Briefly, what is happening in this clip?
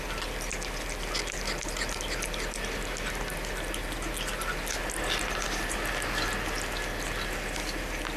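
A red tabby and white cat licking a squeeze-tube paste treat, a steady run of small wet licking and smacking clicks.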